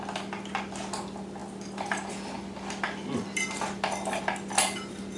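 A metal fork tapping and scraping on a ceramic dinner plate in irregular light clicks, with a steady low hum underneath.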